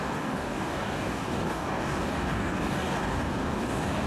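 GE ES44AC diesel locomotives running with a steady low rumble.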